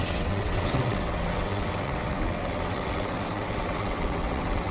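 Steady low background hum with faint steady tones, unchanging throughout.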